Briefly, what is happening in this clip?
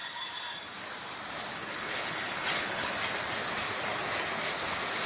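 Freight train boxcars rolling past close by, their wheels squealing in high steady tones on and off through the first two-thirds. Later this gives way to a steady rolling rumble of wheels on rail.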